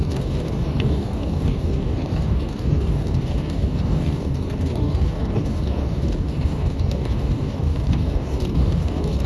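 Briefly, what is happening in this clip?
Steady low rumble of a car driving on a wet road, heard from inside the cabin: tyre and engine noise.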